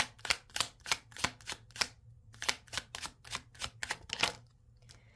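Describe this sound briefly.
Tarot deck being shuffled by hand.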